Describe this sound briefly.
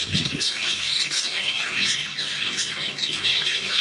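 Budgerigars chattering and squawking continuously: a dense stream of short, high chirps at a steady level.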